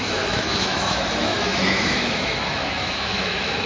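Steady background noise with faint, indistinct voices.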